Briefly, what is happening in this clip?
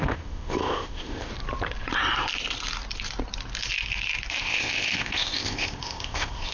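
Shell of a boiled half-developed chicken egg (活珠子) being cracked and peeled off by hand. It makes a long run of small crisp crackles as the shell breaks and the inner membrane tears away.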